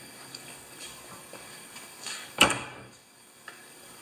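Painted cabinet door swung shut: a brief swish, then a single knock about two and a half seconds in, with faint small clicks of handling around it.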